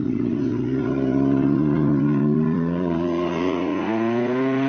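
Off-road 4x4's engine pulling under load, its revs climbing slowly and steadily.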